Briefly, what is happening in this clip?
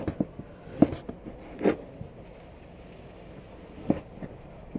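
A knife chopping lamb fat tail on a wooden cutting board, a handful of sharp knocks.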